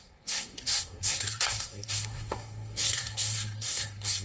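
Aerosol spray can of red paint hissing in short, quick bursts, several a second, as it is sprayed onto a brake caliper. A low steady hum sounds underneath for much of it.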